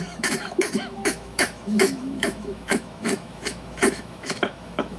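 A quick, even run of sharp percussive clicks, about five a second, with brief low vocal sounds between them.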